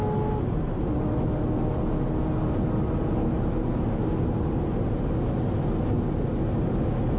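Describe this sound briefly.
Cabin sound of a Corvette ZR1 at about 320 km/h: a steady, loud roar of wind and tyres.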